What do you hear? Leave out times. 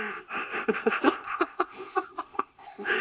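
Indistinct human voice: short bursts of muttering or vocalising with no clear words.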